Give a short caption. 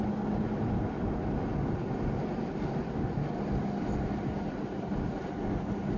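Chevrolet Corvette C5's V8 engine running at track speed, heard from inside the cabin over heavy wind and road noise.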